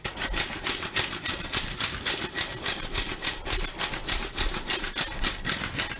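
Hand-operated metal sifter being worked over a pan, its wire agitator rasping against the mesh in rapid, even clicks several times a second as powdered sugar is sifted through.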